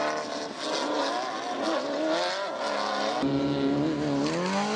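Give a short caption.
Off-road desert race cars' engines revving hard and passing by, pitch climbing and falling through gear changes and as each car goes past. The sound breaks off abruptly several times and picks up on another car.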